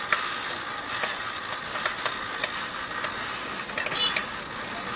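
Popcorn cart machine running with a steady hiss, with irregular sharp clicks and the rustle of popcorn being scooped from its tray.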